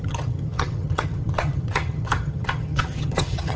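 Paper planner pages being pressed onto the disc rings of a disc-bound Happy Planner, each hole snapping onto a disc with a sharp click, about ten clicks in a steady run of two or three a second.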